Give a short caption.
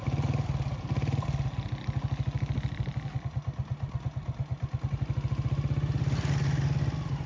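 A motorcycle engine runs at a low, steady, evenly pulsing beat.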